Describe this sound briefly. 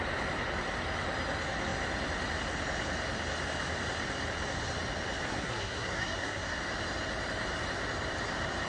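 Steady mechanical drone from parked refrigerated trucks, their engines and refrigeration units running in an even, unchanging hum.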